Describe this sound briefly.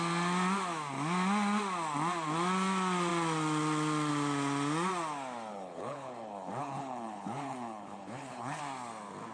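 Chainsaw carving wood, its engine revving up and down over and over.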